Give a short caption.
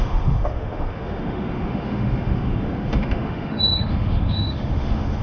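Gas-station fuel pump running with a steady low hum while fuel is dispensed.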